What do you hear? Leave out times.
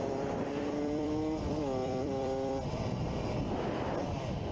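Yamaha DT180's single-cylinder two-stroke engine under way. Its pitch climbs as it accelerates, with brief dips at gear changes.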